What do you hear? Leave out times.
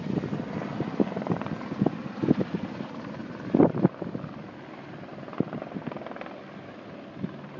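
A steady aircraft drone from firefighting aircraft over a bushfire.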